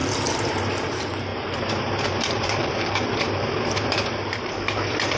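A small whisk clicking and scraping against a bowl as milk is stirred into thick semolina cake batter: faint scattered clicks that come more often near the end.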